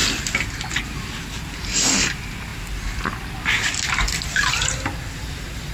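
Aquarium filter media being rinsed in a cut-open plastic bottle of aquarium water: faint dripping and sloshing, with one short louder splash about two seconds in.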